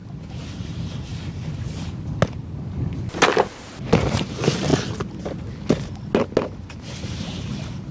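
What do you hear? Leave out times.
Cardboard and paperboard boxes being handled: rustling and scraping, with a string of sharp taps and knocks as a white inner box is lifted out of its carton and set down on gravel.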